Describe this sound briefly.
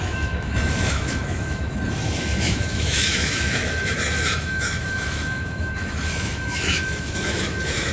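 A BNSF freight train passing close by.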